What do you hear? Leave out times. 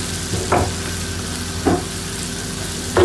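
Food sizzling in hot oil in a pan while a cooking utensil stirs it, scraping and knocking against the pan.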